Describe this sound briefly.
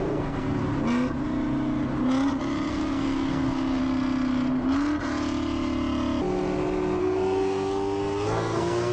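Car engines at full throttle in a roll race, heard from inside one of the cars: the pitch climbs steadily and drops sharply with each of several upshifts.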